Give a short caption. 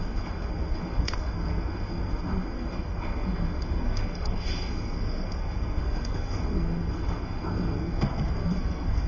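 Computer mouse clicks and keyboard keystrokes.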